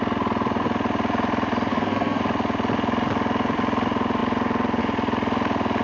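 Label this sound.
motorcycle engine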